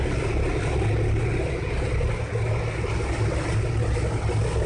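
Boat engine running steadily under way, a constant low drone, with water rushing and splashing along the hull.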